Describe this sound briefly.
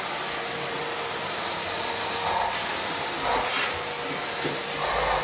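Bosch bagless canister vacuum cleaner running steadily with a high whine. The whine bends up and down in pitch and rushing, fluttering bursts break in several times as the open hose end is pressed onto and pulled off fluffy slippers and nylon stockings, partly blocking the suction.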